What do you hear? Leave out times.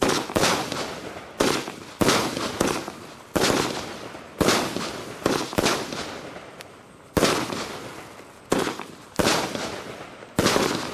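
A 19-shot, 30 mm firework cake (battery) firing.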